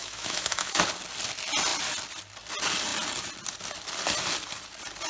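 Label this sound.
tissue paper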